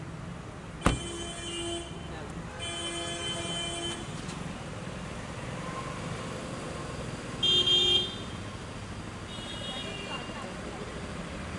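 Street traffic noise with a car door shutting in one sharp thump about a second in, and several short car-horn toots, the loudest about seven and a half seconds in.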